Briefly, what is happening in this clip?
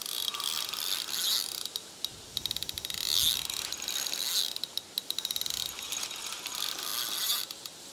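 Fishing reel on a carp rod ratcheting in quick runs of fine ticks, stopping and starting several times as line goes on or off the spool.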